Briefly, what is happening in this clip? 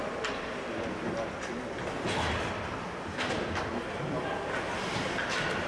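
Indistinct voices of players and spectators in an ice rink during a hockey game, with scattered thuds and slams of pucks, sticks and bodies against the boards and glass.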